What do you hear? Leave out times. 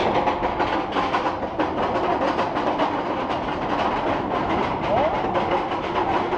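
Bolliger & Mabillard floorless roller coaster train climbing its chain lift hill.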